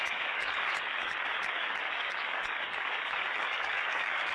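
Large audience applauding with steady, dense clapping.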